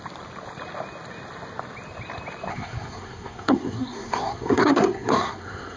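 A dog swimming in a pond: faint water sloshing, then a cluster of louder splashes about three and a half to five seconds in.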